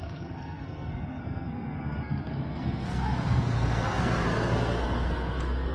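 A truck drives past close by, its engine and tyres swelling to loudest about four seconds in, over steady road-traffic noise.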